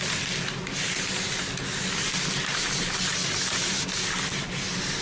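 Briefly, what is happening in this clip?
Mini iron sliding back and forth over parchment paper.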